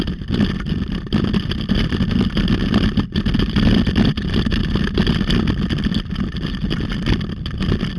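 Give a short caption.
Steady loud rumble of wind and rolling noise on a handlebar-mounted camera as a bicycle is pulled fast over a dirt forest trail, the tyres and rattling bike giving a dense low noise without let-up.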